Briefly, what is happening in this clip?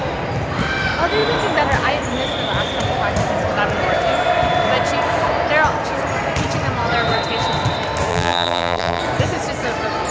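Indoor volleyball gym ambience: scattered ball bounces and hits, short high sneaker squeaks on the hardwood, and players and spectators talking and calling out, all echoing in a large hall.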